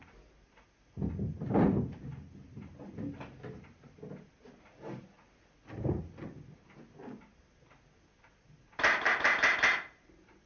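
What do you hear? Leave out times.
Wooden knocks and footsteps, with a door shutting.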